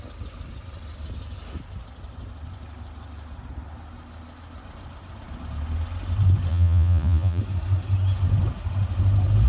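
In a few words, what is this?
outboard motor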